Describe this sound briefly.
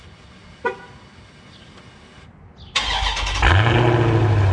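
Two short chirps.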